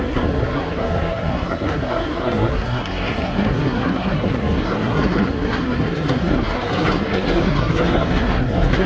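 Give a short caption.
A moving road vehicle: a steady rumble of engine, tyres and wind noise, with a few scattered knocks.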